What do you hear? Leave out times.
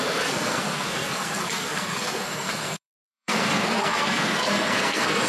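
Dry leaf litter rustling and crackling under macaques' feet, over steady outdoor background noise.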